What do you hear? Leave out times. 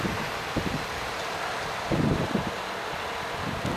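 Wind buffeting the microphone in irregular gusts, over the engines and tyres of Opel vans driving slowly past on a wet road.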